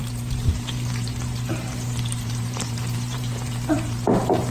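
Pork belly and king mushroom slices sizzling quietly on an electric raclette grill plate, with a few light clicks of metal chopsticks. Two sharp knocks close together near the end.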